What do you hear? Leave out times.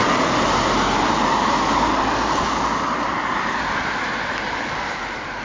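A car passing on a wet road.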